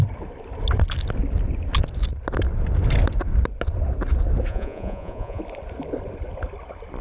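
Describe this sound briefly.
Sea water sloshing and gurgling around a waterproof camera held at and just below the surface, with muffled underwater rumbling and scattered clicks.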